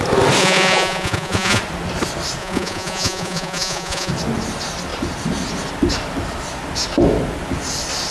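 Marker pen writing on a whiteboard in a series of short, faint strokes, with two light knocks a little over a second apart in the second half. A louder rustle about half a second in is the loudest sound.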